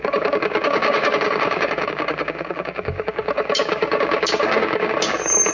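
Amplified electric instrument intro: a rapid, evenly pulsing tone, chopped many times a second. A few sharp clicks come about three and a half seconds in, and the sound swells near the end just before the drums come in.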